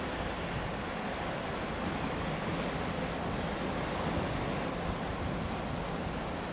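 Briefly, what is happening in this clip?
Steady surf and wind noise, with a small boat's outboard motor humming faintly underneath.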